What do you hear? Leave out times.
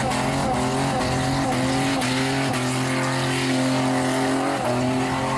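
Holden VN Commodore's Buick V6 held at high revs through a burnout, the note wavering slightly, over the steady hiss of the rear tyres spinning on the track.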